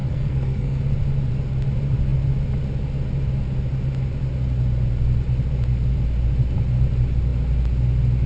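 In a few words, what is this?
SUV engine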